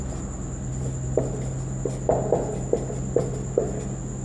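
Whiteboard marker writing: a series of short, irregular squeaks and taps as the pen tip strokes and lifts off the board, bunched most densely in the middle of the stretch. A steady high-pitched whine and a low hum run underneath.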